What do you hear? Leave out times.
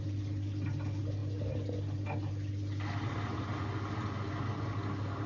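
Miele W 426 washing machine moving water.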